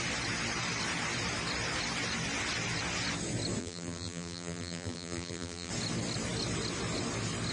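An insect chirping in a steady, even rhythm of about five short chirps a second, typical of a cricket. It sounds over a faint steady hiss that falls away about three and a half seconds in.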